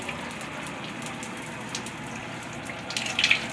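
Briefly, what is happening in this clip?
Running water spattering steadily onto a wet tiled floor while welded metal brush plates are rinsed under it. Several sharp metal clinks and knocks from the plates.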